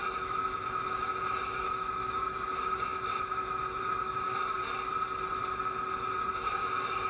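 Simulated flux-cored arc welding sound from a Lincoln Electric VRTEX 360 virtual-reality welding trainer: a steady hiss with a constant high tone under it, stopping near the end as the weld pass finishes.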